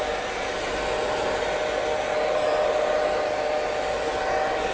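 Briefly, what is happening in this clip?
Hand-held hair dryer running steadily, a rush of air with a constant whine, as it blow-dries thick natural hair.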